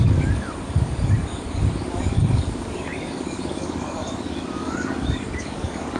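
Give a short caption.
Outdoor ambience: birds chirping.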